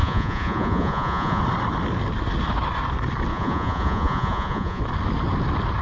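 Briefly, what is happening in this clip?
Wind rushing over an action camera's microphone, with skis sliding on a groomed piste, as a skier runs downhill.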